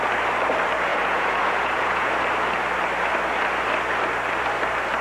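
An audience applauding steadily, a dense patter of many hands clapping, over a faint low hum.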